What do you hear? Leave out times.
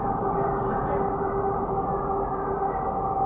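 Delhi Metro train running along an elevated track, heard from inside the coach: a steady running noise with a steady whine.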